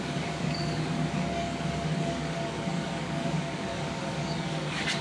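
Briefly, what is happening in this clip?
Steady mechanical hum, like a fan or motor running, with a couple of faint clicks.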